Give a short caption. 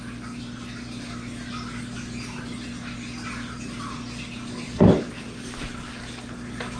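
Small handling noises of a capped glass test tube and a plastic dropper bottle.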